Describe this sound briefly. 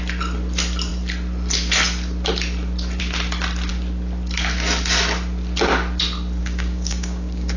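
Boiled crawfish being peeled and eaten close to the microphone: shells cracking and snapping apart, with wet sucking, smacking and chewing in an irregular string of short crackles.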